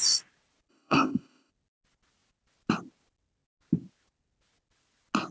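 A short breathy hiss, then a handful of sharp, separate clicks over the next few seconds, two of them in quick pairs: computer mouse clicks picked up by the presenter's microphone as she works the slideshow menu to end the show.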